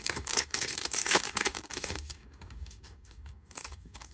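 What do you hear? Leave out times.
Foil wrapper of a Topps Chrome baseball card pack crinkling and tearing as it is handled and ripped open by hand. It comes in three spells.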